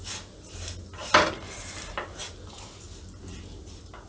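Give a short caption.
Silicone spatula scraping and knocking against a nonstick wok while stirring a thick mashed green pigeon-pea filling: a few faint strokes.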